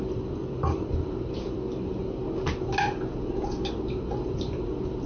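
A slotted metal spoon and a stainless steel pot knocking lightly against a clay serving dish while cooked chickpeas in sauce are spooned and tipped in, with a few small ticks and two sharper clinks, the louder about three seconds in.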